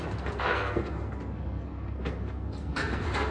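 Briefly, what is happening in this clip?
Steel stud framing work: scattered sharp knocks and metallic clicks of steel studs and tools being handled.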